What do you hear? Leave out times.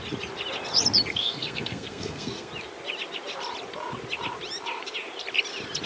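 Whinchat singing.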